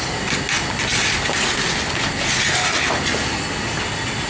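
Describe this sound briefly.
Scattered light clicks and scrapes of a metal palette knife against a stainless steel mixing bowl and cake turntable as whipped cream is spread on a cake, over a steady low hum.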